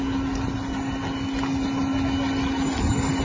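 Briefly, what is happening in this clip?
Steady motor hum holding one pitch, over a low rumble.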